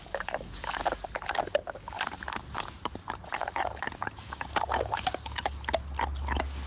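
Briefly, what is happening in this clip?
Bernese mountain dog sniffing and snuffling right at the microphone, with quick irregular licking and mouth clicks as it noses at a hand.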